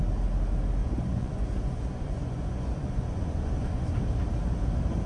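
Steady low rumble of a tour coach driving along, heard from inside the passenger cabin.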